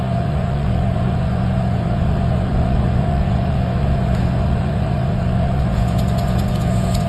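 Steady low electrical hum and whir of running equipment, with a few faint clicks near the end.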